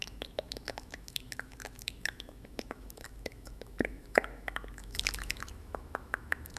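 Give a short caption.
ASMR mouth sounds close to the microphone.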